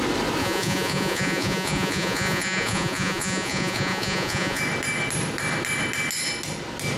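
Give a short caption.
Blacksmith's hammer striking a red-hot steel bar on an anvil in a steady run of blows, each blow ringing off the anvil.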